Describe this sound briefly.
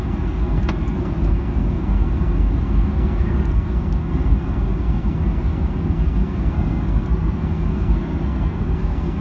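Cabin noise inside a Boeing 737-900ER taxiing: a steady low rumble from its CFM56-7B engines at idle and from the wheels rolling on the taxiway.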